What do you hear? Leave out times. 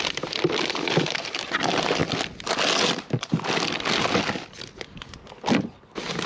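Plastic packaging crinkling and rustling as things are handled.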